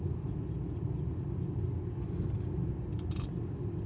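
Steady low rumble, with a short cluster of light metallic clicks about three seconds in as parts of the planetary hub's bearing assembly are handled.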